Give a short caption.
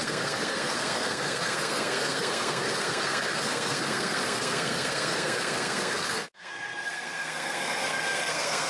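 Indian Railways express trains running past at speed, in separate clips that break off abruptly: first a train horn sounding as a train approaches.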